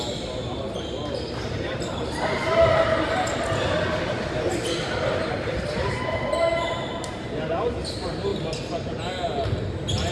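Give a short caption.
Basketballs bouncing on a hardwood gym floor during a game, with players' voices and shouts echoing in the large hall.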